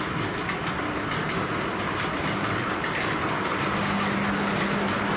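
Model passenger train running on track laid over cork: a steady rolling rumble of wheels on rail with a faint motor hum and a few light clicks, growing slightly louder as it approaches. It runs smoothly, which the owner puts down to the cork.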